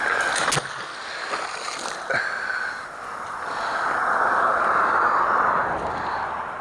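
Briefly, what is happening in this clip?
Close handling noise from magnet-fishing gear: rustling and rubbing right at the microphone.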